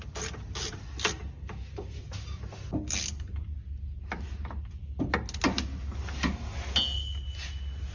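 Hand wrench and ratchet clicking on nuts as they are tightened, quick runs of clicks at first, then sparser clicks and knocks of metal on metal. A steady low hum runs underneath, and a short high squeak sounds about three-quarters of the way through.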